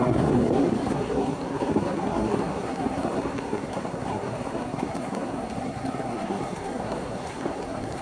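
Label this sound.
car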